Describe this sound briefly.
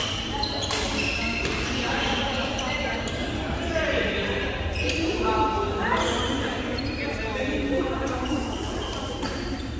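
Badminton play in a large sports hall: repeated sharp racket strikes on a shuttlecock, with voices of players and onlookers echoing around the hall.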